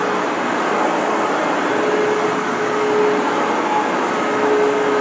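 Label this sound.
vacuum cleaner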